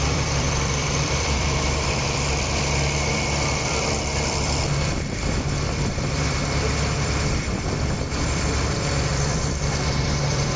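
Fishing boat's engine running steadily, an even drone that holds one pitch throughout.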